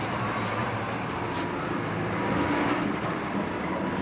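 Street traffic noise: the steady hum and wash of passing vehicles.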